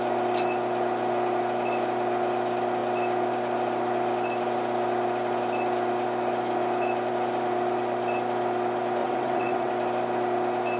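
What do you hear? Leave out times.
Steady electrical hum of an LH-15a induction heater running while it heats a copper tubing joint for soldering.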